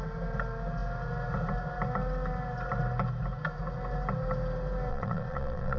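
Motor grader's diesel engine running under load, heard from inside the cab, with a steady whine over the engine and scattered clicks and rattles.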